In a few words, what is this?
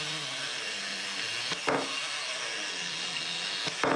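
wind-up toy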